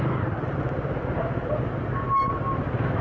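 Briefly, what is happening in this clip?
Motorcycle engine running at low speed in city traffic, a steady low rumble mixed with road and traffic noise.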